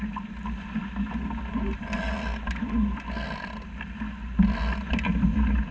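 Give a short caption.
Water rushing past and splashing against a small sailing dinghy's hull as it sails through a light chop.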